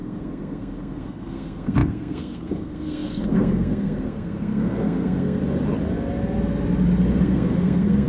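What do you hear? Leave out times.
Car driving along, heard from inside the cabin.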